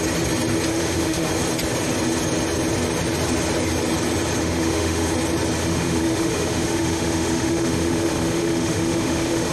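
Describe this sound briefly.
ATR 72-600's Pratt & Whitney PW127M turboprop engines running while the aircraft taxis, heard from inside the cockpit as a loud steady drone with a mid-pitched hum.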